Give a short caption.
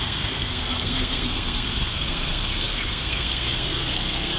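Steady outdoor noise beside a busy road.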